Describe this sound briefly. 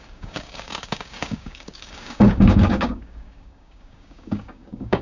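Crunching, scraping and rustling of someone clambering through a low opening into a cellar over dry grass and debris. There are scattered sharp crunches.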